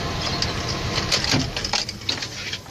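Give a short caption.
The 2.2-litre four-cylinder engine of a 2005 Chevrolet LUV pickup idling.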